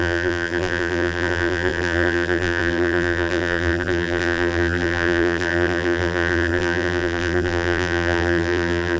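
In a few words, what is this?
electric aircraft motor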